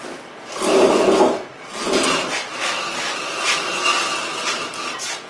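Rubbing and scraping as a car body hanging from an engine hoist is pushed and turned by hand over a wooden stand. The loudest scrape comes about half a second in and a shorter one follows, then quieter rubbing.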